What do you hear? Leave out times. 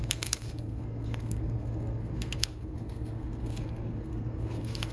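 Clear plastic pouch of loose-leaf tea crinkling as it is handled, in scattered sharp crackles over a steady low hum.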